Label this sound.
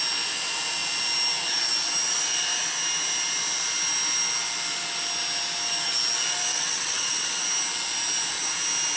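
hair clippers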